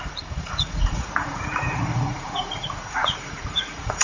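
Green junglefowl chicks, three days old, giving short, high peeps every so often. A few sharp clicks come near the end.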